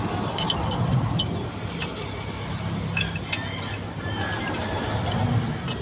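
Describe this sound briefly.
Light metallic clicks and clinks of hand tools and small parts being handled over an open engine cylinder head.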